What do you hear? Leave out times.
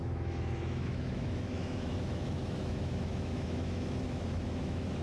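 Cabin drone of a Piper PA-28 Arrow in flight: its single piston engine and propeller running steadily and loud.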